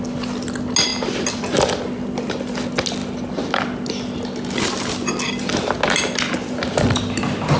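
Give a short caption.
Scattered clinks and knocks of dishes and tableware being handled.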